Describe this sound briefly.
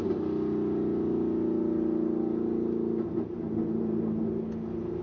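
Vehicle engine running steadily, heard from inside the cabin while driving.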